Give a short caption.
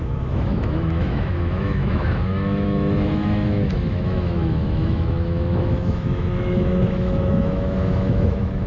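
Racing speedboat's engine running hard, heard from on board, with wind buffeting the microphone.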